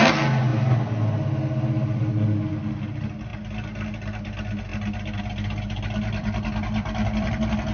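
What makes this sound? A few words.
car exhaust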